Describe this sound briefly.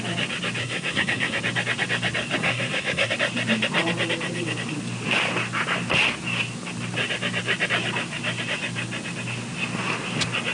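Fast back-and-forth strokes of a colouring tool scratching across paper, filling in stripes.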